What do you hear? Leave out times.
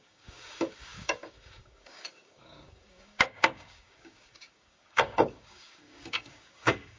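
Chisel knocked into and prying through the inner node walls of a green bamboo pole, struck with a wooden mallet: irregular sharp knocks and splintering cracks with some scraping, as the pole is hollowed into a water pipe.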